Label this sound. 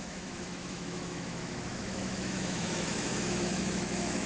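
train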